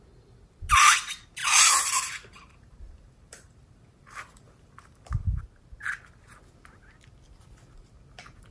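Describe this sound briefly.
Close-up handling of slime-filled rubber balloons: one is cut open, squeezed and peeled, with squelching, crinkling and scattered small taps and clicks.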